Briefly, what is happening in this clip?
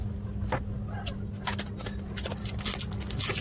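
Quick clicks, taps and scrapes of small tools, screws and plastic parts being handled as a smartphone is taken apart, sped up by fast-forwarding.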